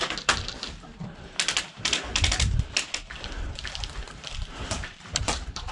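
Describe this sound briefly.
Airsoft guns firing in several bursts of rapid clicks, strings of shots on full auto.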